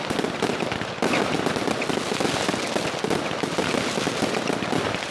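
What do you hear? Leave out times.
Finale of a Category 3 firework display: a dense, continuous barrage of bangs, shell bursts and crackle, with hardly a gap.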